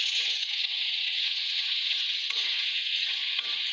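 Beef karahi masala sizzling steadily in a karahi wok while a wooden spoon stirs through it, with one sharp tap about two and a half seconds in.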